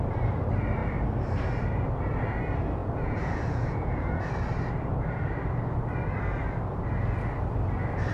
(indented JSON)
{
  "title": "Monasterboice Cemetary and High Crosses, Co. Louth, Ireland - The Sunken Hum Broadcast 128 - Crows at Monasterboice High Crosses and Round Tower - 8 May 2013",
  "date": "2013-05-07 15:41:00",
  "description": "We stopped by to see the high crosses at Monasterboice. The crow babies were calling for food all around. I sat down inside the ruins of an old church to record them. Later, when I told my friend about it, she said I'd been sitting just next to her dad's grave.\nThis is the 128th Broadcast of The Sunken Hum, my sound diary for 2013.",
  "latitude": "53.79",
  "longitude": "-6.42",
  "altitude": "101",
  "timezone": "Europe/Dublin"
}